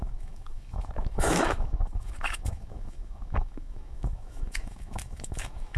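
Eating a large red prawn: a loud half-second mouth sound about one and a half seconds in, then a string of sharp clicks and crackles as the prawn's shell is peeled apart by gloved hands.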